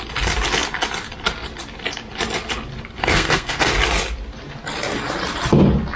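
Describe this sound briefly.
Plastic bags and bubble wrap crinkling and rustling in irregular bursts as bicycle parts are unwrapped and handled in a cardboard box, with a couple of light knocks.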